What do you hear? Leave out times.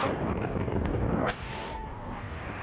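Freefall wind rushing loudly over the camera microphone during a tandem skydive, with a few short wordless shouts from the jumpers.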